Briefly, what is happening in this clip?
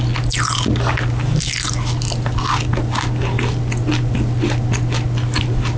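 Close-miked chewing of a crunchy protein cookie: many small crisp crunches, with a few louder crunches now and then. A steady low hum runs underneath.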